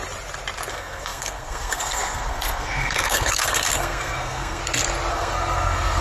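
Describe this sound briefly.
Small, irregular clicks and crackles of chopped walnut pieces being sprinkled by hand onto meat and prunes in a glass baking dish.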